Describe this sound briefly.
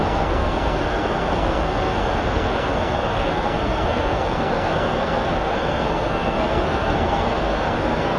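A TTC Bombardier T1 subway car running at a steady speed, heard from inside the passenger cabin: a loud, constant rush of wheels on rail and running gear.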